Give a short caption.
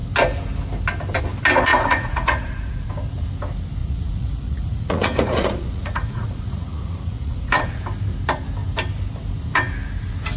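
Scattered metallic clicks and clinks of a long ratchet and 22 mm crow's foot spanner being fitted to and worked on an exhaust NOx sensor.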